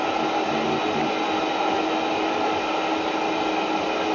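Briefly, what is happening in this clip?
Small bench-mounted jet engine spinning, a steady loud rushing noise with a high whine.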